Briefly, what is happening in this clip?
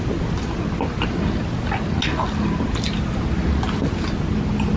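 Close-up chewing and mouth sounds of eating champorado, a sticky chocolate rice porridge, with a metal spoon now and then clinking and scraping against a glass bowl.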